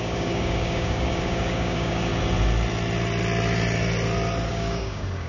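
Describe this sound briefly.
Heavy diesel earthmoving machinery running steadily.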